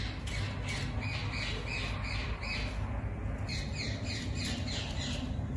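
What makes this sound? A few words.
pigeon chick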